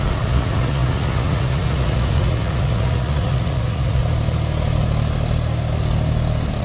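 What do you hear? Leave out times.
John Deere 5050D tractor's three-cylinder diesel engine running steadily under load as it drags a rotavator through a flooded paddy field for puddling.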